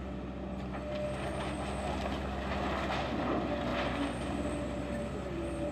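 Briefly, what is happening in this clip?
Link-Belt excavator's diesel engine running steadily while its long-reach arm tears at the building, with several crunches and clatters of falling debris.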